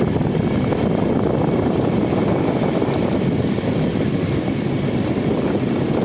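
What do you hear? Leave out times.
Steady riding noise from a motorbike on the move: a low engine and road drone blended with wind rushing over the microphone, unchanging throughout.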